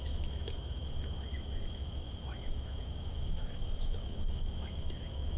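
Outdoor insect chorus: an unbroken high trill in two steady tones over a low rumble, dotted with small clicks and short chirps.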